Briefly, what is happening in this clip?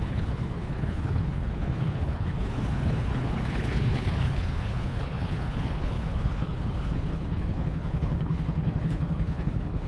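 City road traffic heard from a moving bicycle.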